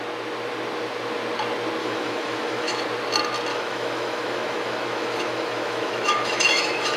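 Steel puller ring clinking lightly against threaded steel rods as it is lined up to slide onto them: a few short ringing clinks, once about two and a half seconds in and a small cluster near the end, over a steady background hum.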